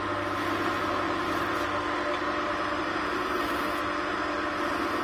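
Wood lathe running with a steady hum while a chisel cuts the spinning linden blank.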